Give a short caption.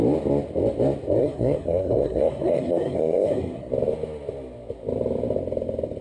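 Dirt bike engine revving hard in repeated bursts, the pitch climbing and dropping as the rider fights up a steep, loose forest hillclimb.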